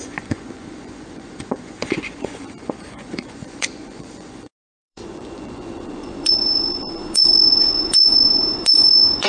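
Silver coins tapped together on a fingertip: first a string of short, dull taps with no ring, the dull thud that a heat-damaged silver coin gives, then about five strikes that each ring out with a clear, high, lasting tone, the ring of an undamaged silver coin, ending in a louder clatter.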